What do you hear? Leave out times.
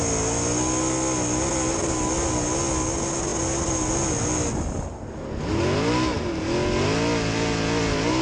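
A dirt-track modified's V8 engine heard from inside the cockpit, running hard down the straights.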